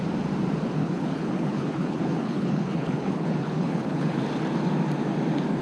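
Steady low rushing noise of the open-air surroundings, with faint ticks near the end.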